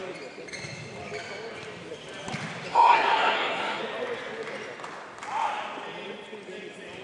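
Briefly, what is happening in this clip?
Indistinct voices echoing in a large sports hall, with a few sharp knocks now and then.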